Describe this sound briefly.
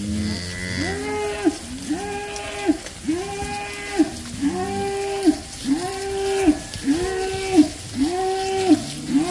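Cattle bawling.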